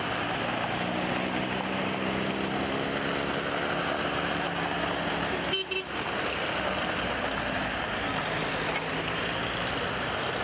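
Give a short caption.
Old military vehicles, jeeps and a six-wheel army truck, driving slowly past one after another with their engines running.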